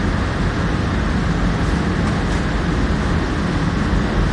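Steady, even rushing noise with no gunshots or other sudden sounds.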